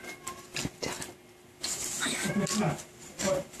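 Hands squishing and working in a tray of soapy milk, with a few small wet clicks, and a short pitched, gliding vocal sound about halfway through.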